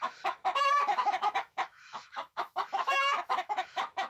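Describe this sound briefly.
A flock of chickens clucking continuously, many short overlapping calls from hens and roosters.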